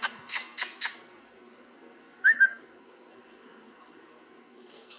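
A person making a quick run of kissing noises to call a puppy, about five in the first second. A short high squeak comes about two and a half seconds in, and a brief hiss near the end.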